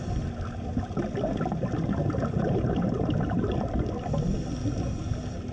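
Underwater sound through a GoPro housing: scuba exhaust bubbles rumbling and gurgling, with a dense crackle over them. It cuts off abruptly near the end.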